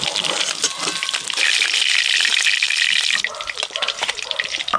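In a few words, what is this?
frying oil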